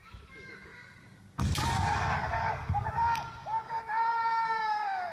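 Kendo exchange: a sharp crack of a bamboo shinai strike and foot stamp on the wooden floor about one and a half seconds in, followed by loud kiai shouts, the last one held for over a second and falling in pitch as it ends. Fainter kiai come before the strike.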